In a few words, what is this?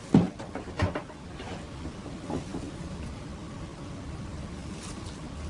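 air rifle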